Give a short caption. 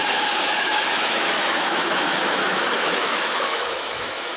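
Ride-on miniature live steam locomotive hauling passengers past, its running noise on the rails building as it approaches and fading after it passes.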